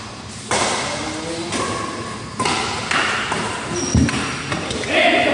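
Badminton rally: rackets strike the shuttlecock with sharp cracks about once a second, each ringing briefly in the hall. A heavier thud comes about four seconds in, as a player plays a jumping overhead shot. A short voice is heard near the end.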